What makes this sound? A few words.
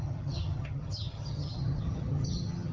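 bird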